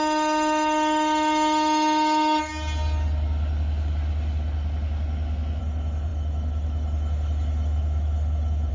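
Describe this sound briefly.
Diesel locomotive running with a low, steady rumble as it pulls a passenger train slowly into the station.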